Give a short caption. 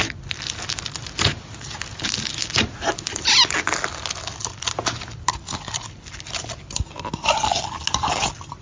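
Hands squishing, poking and kneading slime, making quick sticky crackles and pops.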